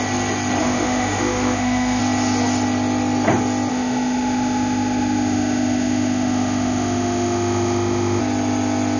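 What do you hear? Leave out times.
Hot-air rework station running.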